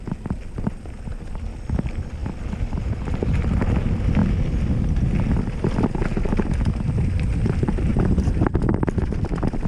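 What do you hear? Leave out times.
Wind rushing over an action camera's microphone as a Polygon Siskiu D5 mountain bike rolls down a bike-park trail, with constant knocks and rattles from the bike over the bumps.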